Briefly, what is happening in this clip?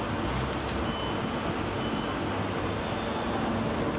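Steady machinery rumble of a container crane lowering a stack of flat-rack containers on its spreader, with a faint hum and a few light clicks.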